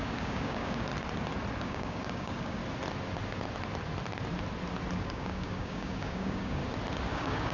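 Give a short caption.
Steady rain falling.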